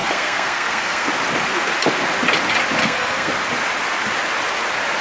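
Dense, steady crowd applause, with a few sharp knocks about midway.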